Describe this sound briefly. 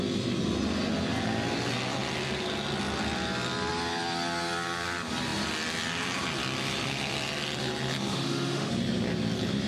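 Several 150 cc pit bikes racing, their small single-cylinder engines revving up and down over one another as they lap.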